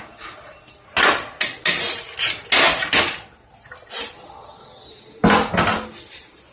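Stainless-steel idiyappam steamer plates clanking against a serving plate as they are turned over and knocked to release the steamed string hoppers. It is a string of sharp metallic clanks in two bursts, the loudest about two and a half seconds in.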